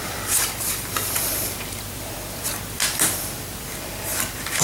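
Cardboard baseball cards being slid off the front of a hand-held stack one at a time, giving short papery flicks and snaps, the sharpest a close pair about three seconds in.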